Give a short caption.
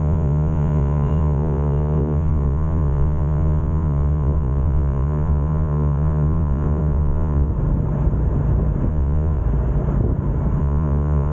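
Steady low rumble of a motorbike's engine and road noise while riding through light city traffic.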